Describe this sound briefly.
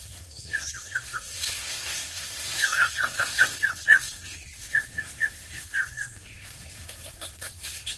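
Small animal calls.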